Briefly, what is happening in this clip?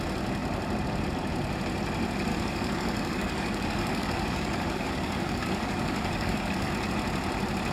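Hovercraft engine idling steadily, driving the ducted propulsion fan at low speed.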